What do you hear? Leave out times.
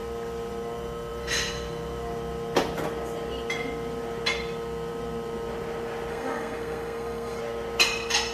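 La Spaziale S2 espresso machine's pump running with a steady hum while it pulls a single shot.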